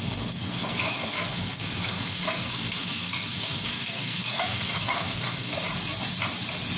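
Chopped onions sizzling steadily in hot oil in a frying pan. A spatula scrapes and stirs through them in repeated strokes, about two a second.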